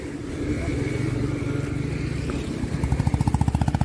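Road traffic: a motor vehicle's engine rumbles past, growing louder, and about three seconds in a fast, even pulsing sets in.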